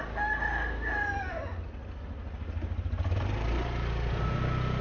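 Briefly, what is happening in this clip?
Motor scooter engine running and pulling away.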